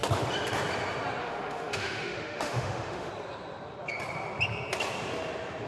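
Badminton doubles rally: rackets striking the shuttlecock in sharp knocks several times, with short squeaks of court shoes on the hall floor between the shots.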